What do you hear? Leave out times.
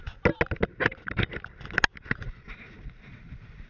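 Handling noise from a GoPro camera held in the hand.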